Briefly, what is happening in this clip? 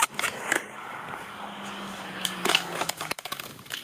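Skateboards rolling on concrete, their wheels making a rough rolling noise broken by sharp clacks and knocks of boards hitting the ground.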